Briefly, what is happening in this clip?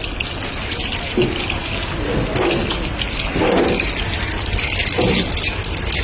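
Water running from a supply pipe and splashing into a tank, with a steady rush and scattered drips and splashes.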